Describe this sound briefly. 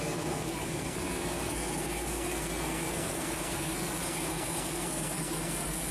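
Engines of classic cars, Chevrolet Camaros and a Chevrolet pickup, running steadily at low speed as they cruise slowly past one after another, with a strong low rumble.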